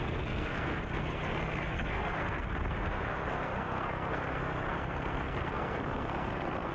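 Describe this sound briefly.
Wind noise on the microphone of a moving motorcycle, with the engine running underneath: a loud, steady rumble.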